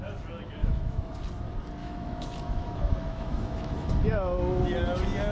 armory square, people talking on street
empire brewery, street talk, tdms11green
31 January 2011, 14:06